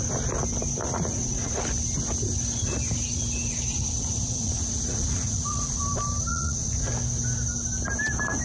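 Steady high-pitched drone of an insect chorus, with scattered knocks and rustles of rocks and sticks being handled and two louder knocks near the end. A thin tone climbs slowly in small steps through the second half.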